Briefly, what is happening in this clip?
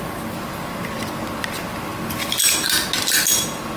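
Metallic clinking and clattering of laptop parts being handled and pulled apart, in several short bursts with pauses between.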